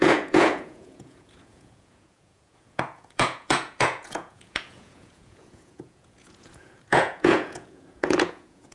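Wooden mallet striking the handle of a socket chisel, chopping waste from between dovetail pins in a mahogany board. Three hard blows, then about five lighter taps, then three more blows near the end.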